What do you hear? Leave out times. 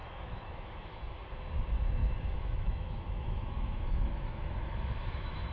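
Boeing 767-300's twin jet engines at taxi power as the airliner taxis up close: a steady high whine over a rumble.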